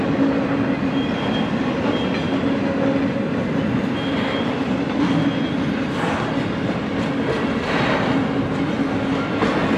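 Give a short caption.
Double-stack intermodal freight cars rolling past, their wheels clacking over the rail joints.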